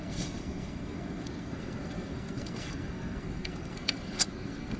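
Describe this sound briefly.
Steady low rumble of wind buffeting the microphone, with a few faint clicks as the fish-gripper scale is handled.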